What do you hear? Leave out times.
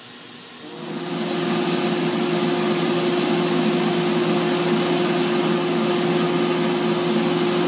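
Northwood Model 58E CNC router running.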